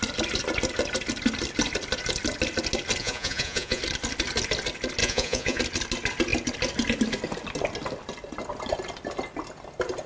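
Water glugging out of an upturned plastic bottle into the bunghole of a 6-litre oak vinegar cask, topping up the water to test the cask for a leak. The glugging thins out near the end as the bottle is righted.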